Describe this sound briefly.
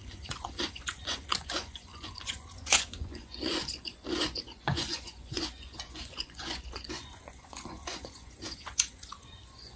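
Close-up chewing of crunchy raw cucumber dipped in mackerel chili paste: irregular wet crunches and mouth clicks, with a few sharper crunches standing out.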